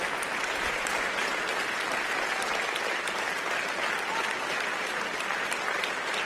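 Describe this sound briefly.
Audience applauding.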